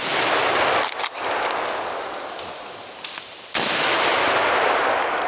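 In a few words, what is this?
gunshot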